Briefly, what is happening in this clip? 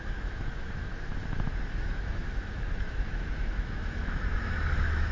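Vehicle running while on the move, with steady wind rumble on the microphone.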